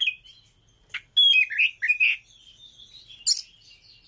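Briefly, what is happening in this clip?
Oriental magpie-robin singing.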